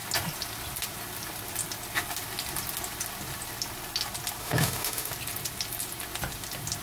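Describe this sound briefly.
Lotus-root pancakes frying in oil in a nonstick pan.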